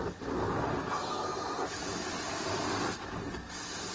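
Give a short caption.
Hot-water-extraction carpet-cleaning wand hissing as it sprays and sucks water through the carpet in repeated passes.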